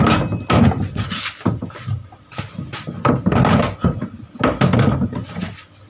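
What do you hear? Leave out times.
Irregular knocks and thuds on a twin-tub washing machine's plastic tub and cabinet as the tub is worked to seat a newly fitted motor that is not yet in place.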